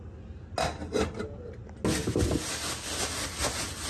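A sharp clink of cookware about a second in, with a smaller clatter after it. From about two seconds in, a thin plastic grocery bag rustles and crinkles as a hand works inside it.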